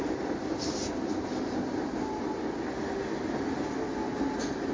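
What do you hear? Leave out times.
Cabin noise inside a Class 313 electric multiple unit.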